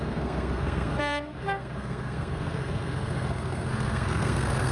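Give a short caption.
A Class 37 diesel locomotive's English Electric V12 engine running under power, getting steadily louder as the train approaches and comes up to pass beneath.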